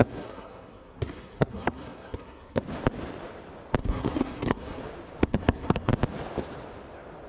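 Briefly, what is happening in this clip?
Professional aerial fireworks display: shells launching and bursting in quick succession.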